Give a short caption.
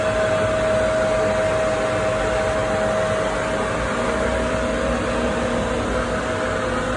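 Ventilation fan running steadily: a whooshing hiss with a steady hum tone through it.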